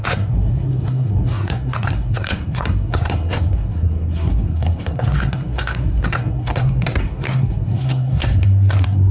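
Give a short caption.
Oracle cards being shuffled and handled by hand: a long, irregular run of light clicks and snaps of card on card, over a low steady hum.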